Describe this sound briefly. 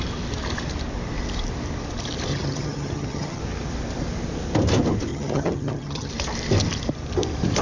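Steady wind rumble on the microphone.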